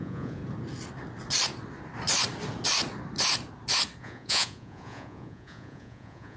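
Aerosol can of acrylic gloss black lacquer spraying in six short bursts, about 0.6 s apart, starting about one and a half seconds in.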